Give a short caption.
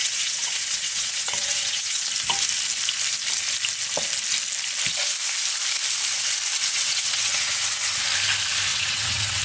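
Oxtail pieces sizzling in hot oil in a frying pan as they brown: a steady frying hiss.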